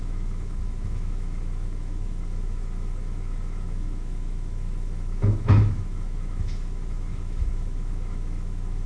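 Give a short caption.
Occasional knocks and clatters of things being handled and set down on a wooden kitchen worktop.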